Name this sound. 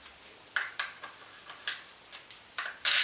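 window regulator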